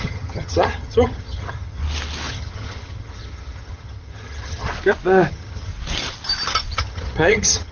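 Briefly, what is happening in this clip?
Tent fabric and mesh rustling as a one-man tent and its pole are handled during pitching.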